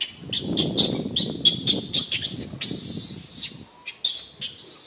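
Small birds chirping rapidly in short, high notes, several a second. A low rumble runs underneath from about half a second in and fades out after about three seconds.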